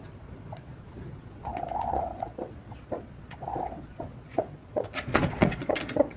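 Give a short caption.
Broody hens clucking softly in short, repeated low calls.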